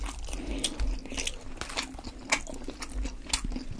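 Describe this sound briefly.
Close-miked wet chewing and lip smacking of chewy steamed potato dumplings, with dense sharp mouth clicks throughout and occasional chopstick taps on the steel steamer basket.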